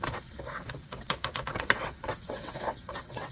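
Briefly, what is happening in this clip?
Metal spatula scraping and clicking against a nonstick pot as eggs are stirred and scrambled.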